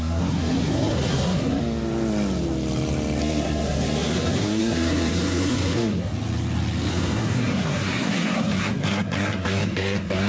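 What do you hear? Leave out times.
Derby car engine revving up and down, its pitch rising and falling several times.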